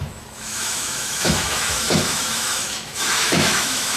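Three dull knocks from hand work on wooden window trim, the last the loudest, over a steady low hiss.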